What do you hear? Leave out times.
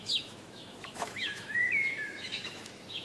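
Garden birds chirping in short, high notes.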